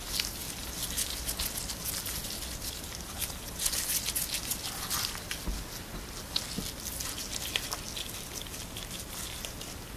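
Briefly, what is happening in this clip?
Gloved hands rolling sticky rice-cake balls through crumbly bean-powder coating on a metal tray: soft crumbly rustling with many small irregular taps and pats.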